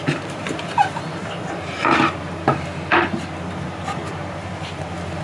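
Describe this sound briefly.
Kitchen knife cutting through a cooked sweet potato and knocking on a wooden cutting board: a few sharp knocks.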